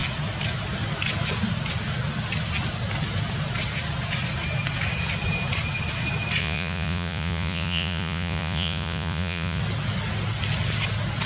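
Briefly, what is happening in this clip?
Steady high-pitched drone of insects, with a steady low rumble underneath and scattered faint ticks.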